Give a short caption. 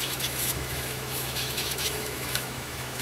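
Ink sponge being rubbed and dabbed over a small punched cardstock heart on paper, giving faint, irregular scratchy strokes as gray ink is worked onto the edges.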